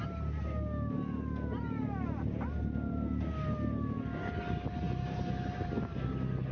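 Patrol boat under way at speed: its engine runs steadily while a siren wails over it, the pitch sliding slowly down with a couple of quick up-and-down sweeps about two and a half seconds in. Wind and water rush underneath.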